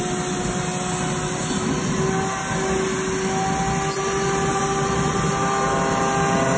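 Small handheld corded power tool running at steady speed while cutting into pink foam. Its motor gives a steady whine over a constant rushing noise.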